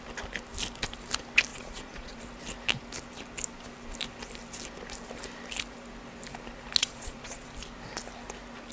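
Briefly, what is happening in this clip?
Close-miked chewing of a mouthful of brisket sandwich, with many irregular wet mouth clicks and smacks.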